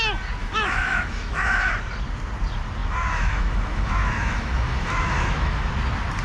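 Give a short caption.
Crows cawing.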